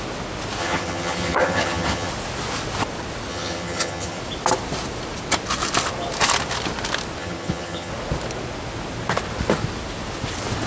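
Cloth bag being handled and tied shut, with soft rustling of the fabric and three sharp knocks spread through, the loudest about a second in.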